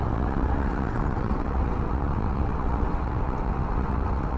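Steady rush of wind and road noise from a Yamaha Aerox scooter cruising at about 40–48 km/h, with a heavy low rumble from wind on the microphone.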